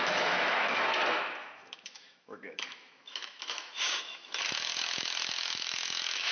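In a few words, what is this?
impact wrench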